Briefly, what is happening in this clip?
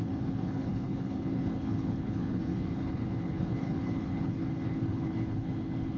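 A Boeing 747-400's General Electric turbofan engines spooling up for takeoff, heard from inside the cabin.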